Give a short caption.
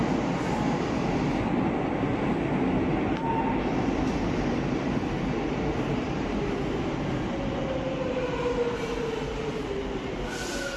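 Madrid Metro Line 6 train running into the station from the tunnel, its wheels and motors loud throughout.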